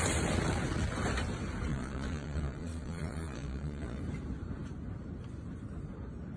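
Blast wave of the Beirut port explosion striking: a sharp crack right at the start, then a loud, low rumble that slowly fades.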